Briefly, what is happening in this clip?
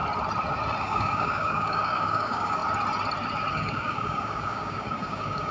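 Tractor loader's engine running steadily as it raises its bucket, with a steady whine.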